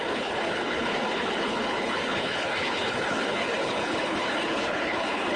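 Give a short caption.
A vintage New York subway train, its heritage cars running along an open-air track and passing close by: the steady noise of wheels on rails and running gear.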